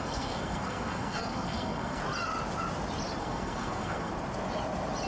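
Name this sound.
bird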